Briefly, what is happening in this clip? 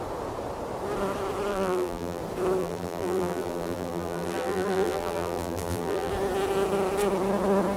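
Bees buzzing, several wavering hums coming and going at different pitches.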